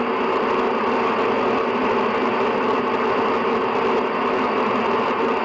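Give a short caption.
Bathroom exhaust fan running continuously: a steady hum and rush of air with several steady tones, unchanging throughout.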